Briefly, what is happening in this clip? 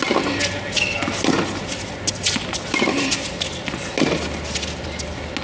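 Baseline tennis rally on a hard court.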